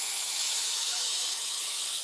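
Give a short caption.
A steady high-pitched hiss with faint voices underneath.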